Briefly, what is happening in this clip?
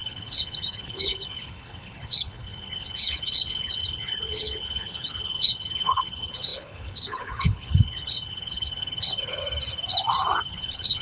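Male baya weaver calling in a fast, continuous series of short, high chirps, over a steady high trill of crickets.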